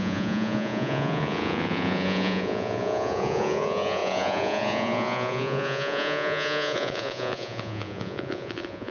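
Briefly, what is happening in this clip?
Modified cars accelerating away one after another, their engines revving up through the gears with rising and falling pitch.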